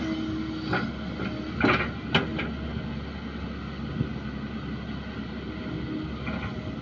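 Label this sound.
excavator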